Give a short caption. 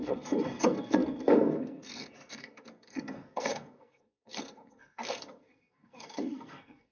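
A 13 mm spanner working the drive-motor mounting bolt under a top-load washing machine, shifting the motor to re-tension its slack drive belt: bursts of metallic clicks, scrapes and clanks.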